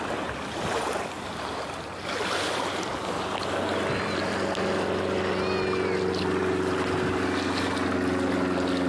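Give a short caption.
Motorboat engine running steadily out on the water.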